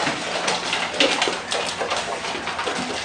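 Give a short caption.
Four dogs eating from metal bowls, with irregular clinks and knocks of the bowls as they feed.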